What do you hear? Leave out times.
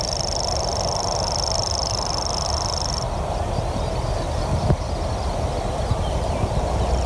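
Grasshopper warbler reeling.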